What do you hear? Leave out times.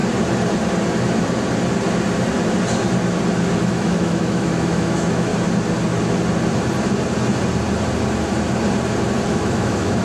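GM 3.1 V6 engine running steadily, heard close up at the front of the engine by the serpentine belt and pulleys: a continuous mechanical hum and hiss with a few faint ticks.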